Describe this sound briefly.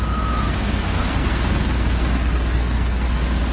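Oilfield shale shaker on a Kodiak Total Clean mud system running with a steady, loud low drone and rumble as drilled cuttings travel across its vibrating screens.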